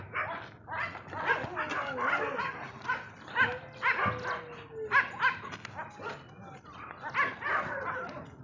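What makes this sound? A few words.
dog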